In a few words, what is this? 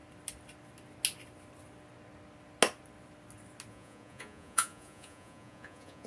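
clicks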